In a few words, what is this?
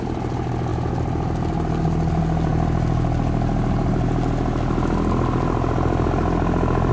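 barge engine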